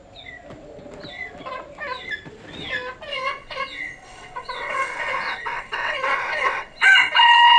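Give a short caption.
Chickens clucking while they feed.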